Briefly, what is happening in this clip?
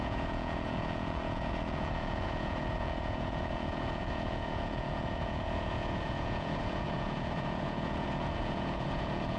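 Dirt bike engine running under way at a steady level.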